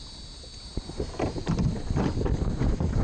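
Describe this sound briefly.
A hooked largemouth bass thrashing and splashing at the side of a small plastic boat as it is grabbed and lifted out by hand, with irregular splashes and knocks against the hull in two spells.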